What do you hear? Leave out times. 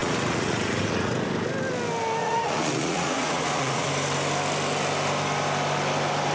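Riding lawn mower engines running close by.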